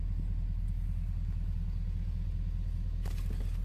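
Ford 6.7 L Power Stroke V8 turbodiesel idling steadily, a low, evenly pulsing rumble heard from inside the cab. A brief sharp noise comes a little past three seconds in.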